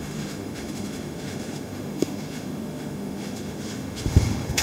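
Marker pen writing on paper: faint, short scratchy strokes as letters are drawn. A few soft knocks and a brief rustle come near the end.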